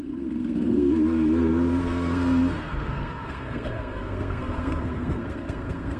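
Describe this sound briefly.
Dirt bike engine on a trail ride.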